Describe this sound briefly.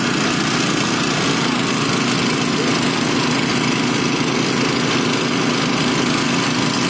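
Irregular crinkling and knocking of the plastic dam sheeting being handled.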